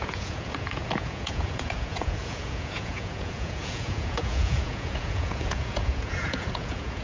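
Foil freeze-dried meal pouch being torn open and handled, crinkling with a cluster of sharp crackles a second or two in and scattered ones after, over a steady low rumble.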